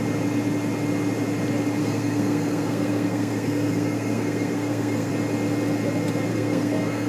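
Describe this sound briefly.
Steady cabin drone inside a McDonnell Douglas MD-80 taxiing in after landing: its rear-mounted Pratt & Whitney JT8D engines at idle together with the cabin air. An even hum with a constant low tone running through it.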